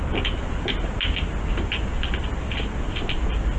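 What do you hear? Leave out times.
Hedgehog chewing food at a feeding dish.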